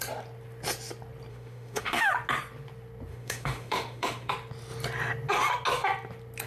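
Close-up eating sounds from spicy king crab: lips smacking and sucking meat from the shell, broken by a few short coughs and throat sounds, the loudest about five seconds in.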